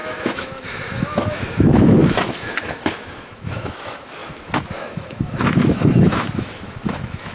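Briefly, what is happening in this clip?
Footsteps on loose stone and grit down a steep path, with knocks and scrapes from a hand-carried camcorder.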